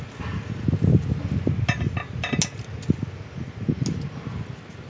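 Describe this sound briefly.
Hand pruning shears snipping small twigs and leaves off a Ficus bonsai: a scatter of sharp, short metallic clicks. Louder low bumps and rustling come in bursts where the tree's branches are handled.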